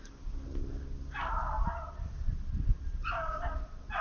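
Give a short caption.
Beagles baying on a rabbit chase.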